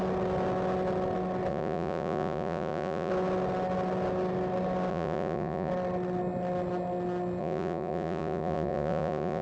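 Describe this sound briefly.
Electric motor and propeller of a GoDiscover flying wing running at a steady pitch under wind rush.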